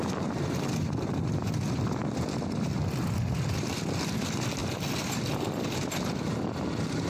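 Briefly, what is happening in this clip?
Motorcycle running steadily along a rough, stony dirt track, its engine sound mixed with tyre rumble on the gravel and wind buffeting the microphone.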